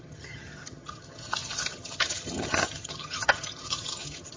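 Crispy Korean fried chicken being bitten and chewed, a run of sharp crunches starting about one and a half seconds in, the loudest about three and a half seconds in.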